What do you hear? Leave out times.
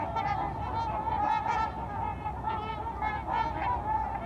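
A large flock of trumpeter swans calling continuously, many honking calls overlapping into a steady chorus.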